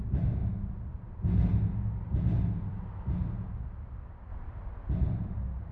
Dietikon, Schweiz - Limmat Autobahnbrücke
If you walk along the Limmat coming from Zürich you will come across a highwaybridge in Dietikon and this unintended drummachine
Bezirk Dietikon, Zürich, Schweiz/Suisse/Svizzera/Svizra, 15 October 2016